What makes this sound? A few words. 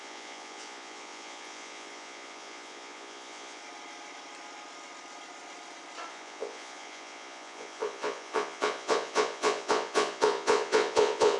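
hammer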